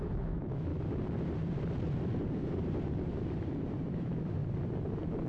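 Steady low rumble of an explosive volcanic eruption, with no separate blasts standing out.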